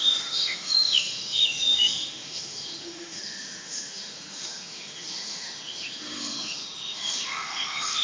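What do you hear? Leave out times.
Birds chirping and singing in short repeated phrases.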